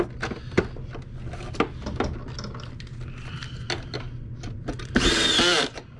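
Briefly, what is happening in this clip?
Sharp clicks and knocks of plastic vacuum housing parts being handled and fitted.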